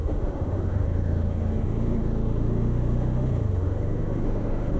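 Motorcycle engine running steadily as the bike rides along at low speed.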